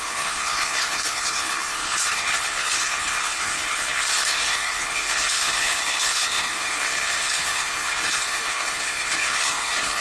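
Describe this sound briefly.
Battery-powered electric beard trimmer running with a steady buzz, with short crackles here and there as the blade cuts through stubble. Its battery is starting to run low.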